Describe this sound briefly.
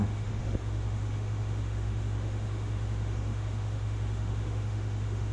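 Steady low hum and whir of a running fan, unchanging throughout.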